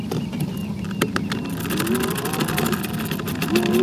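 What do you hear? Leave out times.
Car interior trim and hand tools being handled, heard as scattered clicks and knocks over a steady low hum.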